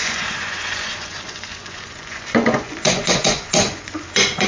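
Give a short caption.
Egg whites frying softly in a nonstick pan.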